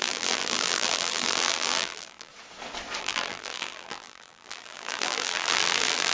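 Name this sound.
packing paper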